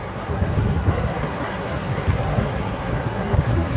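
Steady road noise heard from inside a moving car: a low tyre rumble with wind.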